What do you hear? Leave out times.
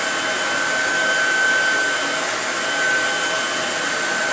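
Hand-held blow dryer running steadily: an even airflow hiss with a steady high whine, drying still-wet craft ink.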